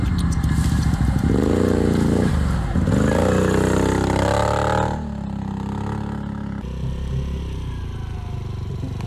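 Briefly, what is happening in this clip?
ATV engines revving and accelerating, the pitch climbing and dropping in several surges.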